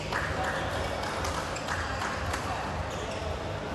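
Busy badminton hall din: many people talking over a steady low hum, with a few sharp clicks of rackets hitting shuttlecocks on the courts.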